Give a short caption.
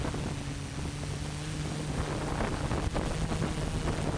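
Drone motors and propellers, heard close up from the drone's own camera.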